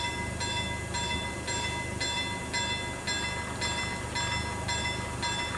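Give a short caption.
Level crossing warning bell ringing continuously in quick, even strokes, over a low steady rumble.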